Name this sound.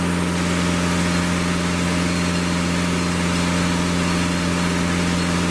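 tractor engine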